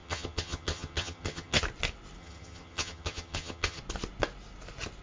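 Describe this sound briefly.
A deck of oracle cards being shuffled by hand.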